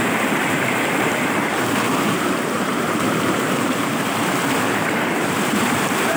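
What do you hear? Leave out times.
Stream water rushing and splashing over a rock ledge, a steady loud rush.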